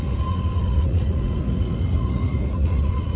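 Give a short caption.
Turbocharged Nissan Skyline R32 engine running loud and steady under way, heard from inside the cabin.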